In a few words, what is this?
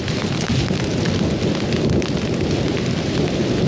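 thunderstorm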